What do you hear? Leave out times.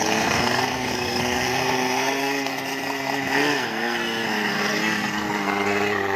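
Race-tuned Yamaha RX-King two-stroke single accelerating hard from a standstill through the gears. Its pitch climbs in each gear and drops back at each shift, several times over. The carburettor is set very rich, and the tuner finds the engine won't rev out (won't 'scream').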